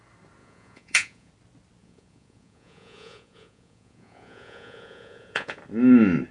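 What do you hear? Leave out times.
A lighter held to a joint.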